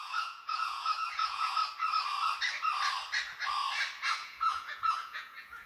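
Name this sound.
kookaburra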